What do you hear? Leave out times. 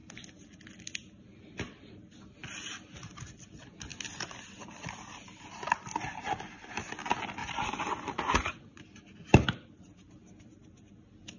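Clear plastic trading-card holders and packaging being handled on a countertop.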